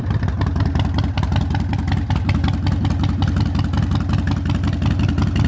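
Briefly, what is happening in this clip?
Harley-Davidson Sportster Iron 1200's air-cooled 1200 cc V-twin, with Vance & Hines Shortshots Staggered exhaust and a high-flow air intake, idling steadily just after starting.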